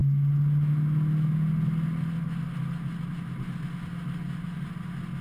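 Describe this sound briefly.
1991 Ford Mustang 5.0 V8 with an SLP cat-back exhaust, heard from the car itself.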